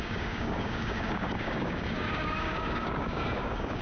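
Moped-style electric bike riding over a sandy path: tyre rumble and wind buffeting the bike-mounted microphone make a steady loud noise. A faint whine comes and goes near the middle.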